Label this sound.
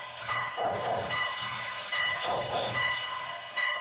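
model train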